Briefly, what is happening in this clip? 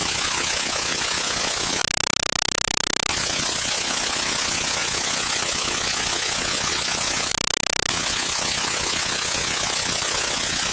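Steady hiss with no other sound in it, even and unchanging and strongest in the high end: the noise floor of a silent 8mm home-movie transfer.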